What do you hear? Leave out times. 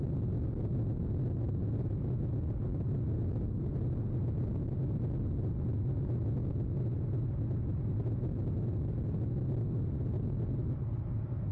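Steady, loud low rumble of wind buffeting an outdoor camera microphone, with no change or distinct events.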